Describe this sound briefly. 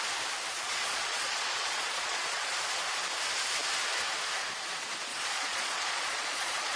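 Heavy, wind-driven rain pouring down in a severe storm, a steady dense hiss.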